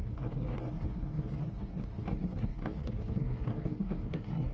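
Steady low rumble of a car on the road, heard from inside the cabin, with scattered small knocks and rattles.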